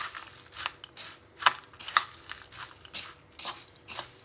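Metal spoon stirring and tossing bhel puri of dry puffed rice, sev and chopped vegetables in a bowl: a crisp, crunchy rustle with sharp clinks of the spoon against the bowl at irregular intervals.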